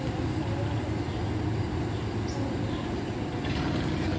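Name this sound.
train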